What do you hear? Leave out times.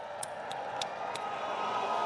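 An auditorium audience cheering and applauding, growing gradually louder, with a few sharp claps standing out and steady held tones underneath.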